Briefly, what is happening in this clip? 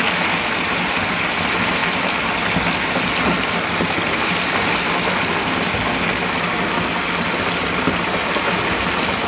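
Chicken pieces sizzling and bubbling in the hot oil of an electric deep fryer, a steady hiss.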